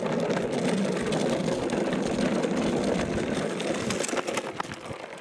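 Hard plastic wheels of a child's ride-on toy rolling over rough asphalt: a steady rumble that eases off shortly before the end.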